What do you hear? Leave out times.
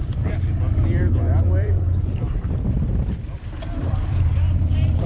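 Low, steady rumble of the charter boat's engine, with wind buffeting the microphone and faint voices of other anglers on deck.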